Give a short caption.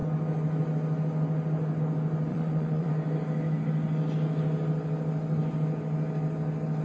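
Steady low electrical hum with evenly spaced overtones: the ambient drone of a space-station interior in a film soundtrack.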